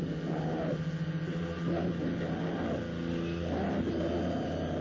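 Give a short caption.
Lo-fi cassette recording of an extreme metal band with heavily distorted guitar.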